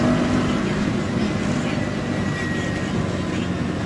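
A mototaxi's small motorcycle engine running steadily under way, mixed with wind and road noise.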